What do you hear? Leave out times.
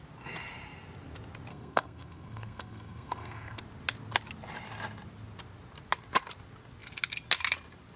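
Irregular sharp clicks and cracks as the dust cover of an old rear shock absorber is cut off by hand.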